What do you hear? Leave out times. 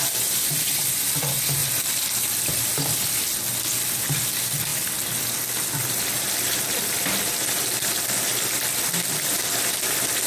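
Curry sauce bubbling in a non-stick pan just after hot water has been added.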